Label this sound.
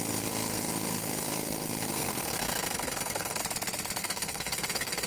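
steam engine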